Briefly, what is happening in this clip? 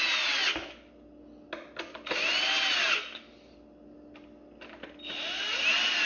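Power drill-driver running in four T25 Torx screws to fasten the shifter assembly into the plastic center console.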